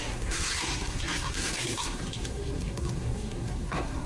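Soapy water dripping and trickling down a glass shower screen in a marble shower stall, in small irregular drips over a steady low room hum. There is a single soft knock near the end.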